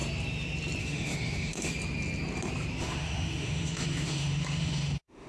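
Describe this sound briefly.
A steady, slightly wavering high insect drone, with scattered sharp clicks and crunches from a cleaver working through a large fish on a wooden block.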